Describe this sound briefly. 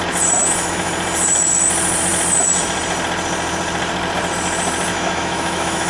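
Compact diesel tractor engine running steadily while its backhoe digs mud at a pond's edge.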